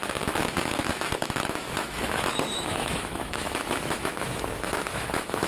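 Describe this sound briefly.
Firecrackers going off in rapid succession: a dense, unbroken run of sharp bangs and pops.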